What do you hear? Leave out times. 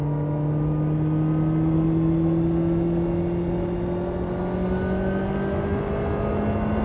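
2024 Honda CB650R E-Clutch's 649 cc inline-four engine and exhaust running at road speed, with wind rush.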